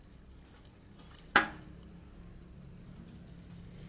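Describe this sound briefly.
Paint thinner pouring from a large metal can into a plastic measuring jug, over a steady low hum.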